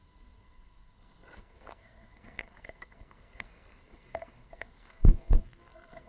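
Two loud, low thuds in quick succession, about a quarter second apart, about five seconds in, over otherwise faint background sounds.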